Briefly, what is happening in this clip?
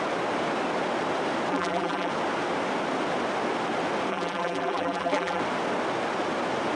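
River water pouring over a weir, a loud, steady rush of white water.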